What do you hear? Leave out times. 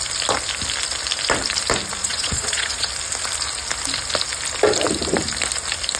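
Chopped onions frying in hot oil in a pan: a steady sizzle with frequent sharp crackling pops.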